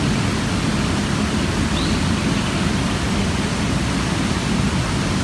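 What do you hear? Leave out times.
Steady, even hiss of light rain and running water outdoors.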